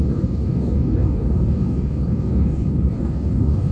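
Steady low rumble of an Airbus A320-200's engines and airflow, heard from inside the passenger cabin.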